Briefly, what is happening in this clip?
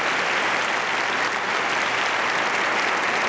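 Theatre audience applauding steadily at the curtain call of a ballet.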